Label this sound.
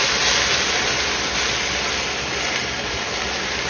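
vegetables cooking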